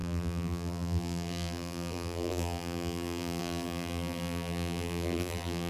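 A motor engine running steadily at an even pitch, with two brief thuds, one about a third of the way in and one near the end.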